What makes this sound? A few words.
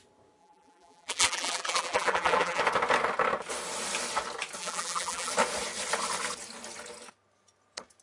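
tap water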